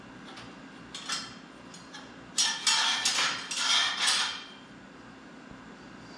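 Steel parts clanking and clinking together as AR500 steel target plates are hung on a steel stand: one clank about a second in, then a quick run of ringing clanks for about two seconds.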